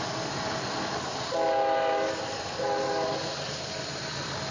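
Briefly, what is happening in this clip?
Approaching Norfolk Southern freight train led by EMD two-stroke diesel locomotives (SD70M, SD40-2 and SD70ACe): a steady engine drone that slowly grows louder.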